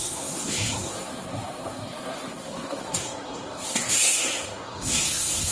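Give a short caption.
Vertical granule bag packaging machine running with a steady mechanical hum.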